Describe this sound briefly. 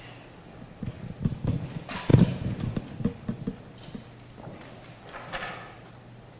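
Footsteps and shuffling of a choir's singers moving into new positions on a hard floor, a scatter of irregular low knocks from shoes and folders.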